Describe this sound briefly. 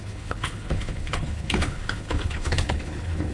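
Typing on a computer keyboard: faint, irregular keystrokes.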